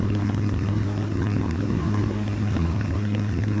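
Harley-Davidson Sportster Forty-Eight 1200's air-cooled V-twin running at a steady cruising speed: an even, low engine drone that holds its pitch, with road and wind noise over it.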